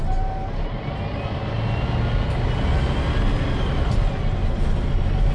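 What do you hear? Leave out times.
Inside a MAN NG313 articulated city bus with a MAN D2866 LUH24 diesel and Voith D864.3E automatic gearbox.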